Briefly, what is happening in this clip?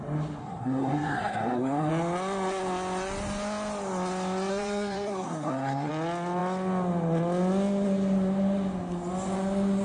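Toyota GT86 drift car sliding through a cone course. Its engine revs rise and fall again and again through the turns, over the hiss and squeal of the rear tyres spinning and sliding.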